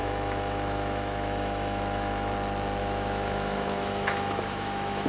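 Steady electrical hum from the rewound microwave-oven transformer powering the Rijke tube's heating element while the element heats up, before the tube starts to resonate. A few faint clicks come near the end.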